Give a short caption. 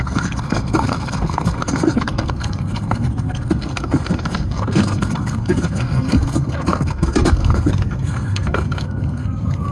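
Two dogs, a German Shepherd and a Belgian Malinois, eating kibble and raw meat from stainless steel bowls: steady crunching and chewing with many short sharp clicks.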